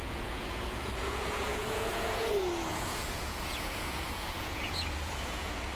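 Road traffic going by, with one passing vehicle's hum climbing slowly and then dropping in pitch about two seconds in.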